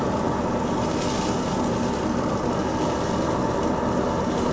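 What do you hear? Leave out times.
Steady sizzling hiss from a charcoal kettle grill with its lid open as a whole beer can chicken cooks over the coals, with a faint steady hum underneath.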